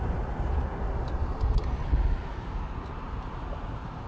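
Steady road and engine noise inside a car driving at motorway speed, mostly low in pitch.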